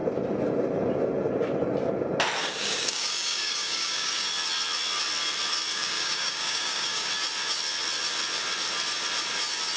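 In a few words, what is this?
angle grinder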